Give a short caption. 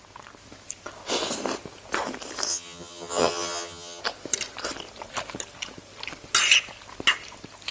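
Close-miked eating of masala Maggi noodles from a fork: wet chewing with sharp mouth clicks and smacks, broken by several longer noodle slurps.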